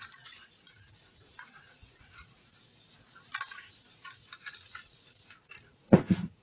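Aerosol can of clear coat spraying in short, faint hissing spurts, stopping about five seconds in, followed by a brief loud thump near the end.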